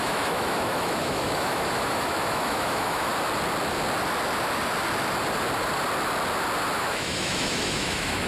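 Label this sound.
wind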